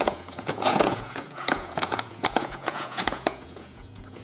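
Plastic-foil toy blind bag crinkling and crackling as hands pull and twist at it to tear it open; the bag resists tearing. The crinkling is dense for about three and a half seconds, then eases off.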